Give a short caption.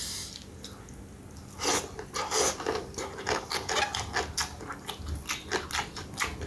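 Close-miked chewing and crunching of a hand-eaten meal of rice, spinach and crispy fried dried salted fish (gereh), made up of many small crisp crunches and mouth clicks.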